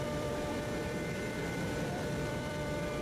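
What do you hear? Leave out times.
Steady factory-floor din from running machinery and fans in a woodworking shop, with faint steady whines that come and go.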